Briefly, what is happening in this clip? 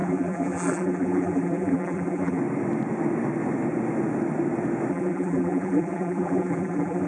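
Boeing 747-400 cabin noise in flight: a steady, even rush of airflow and engine noise with a deep hum underneath.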